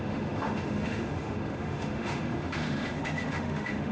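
A few faint, light clicks and scrapes as a ceramic tile piece is handled and marked along its edge with a pencil, over a low steady room hum.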